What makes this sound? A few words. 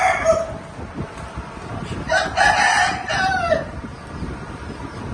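rooster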